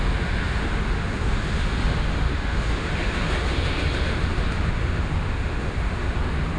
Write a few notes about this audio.
At the intersection, Traffic Sound, Binaural recordings, Zoom H4n+ Soundman OKM II